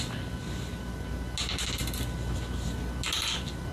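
Small plastic clicks and rattles as a perm rod is handled and wound into the end of a braid: one click just after the start, then two quick runs of clicks, the second near the end and the loudest.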